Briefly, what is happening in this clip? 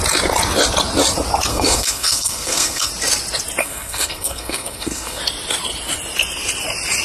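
Close-miked chewing and biting of a mouthful of curried chicken heads and rice, with many sharp, irregular crunching clicks.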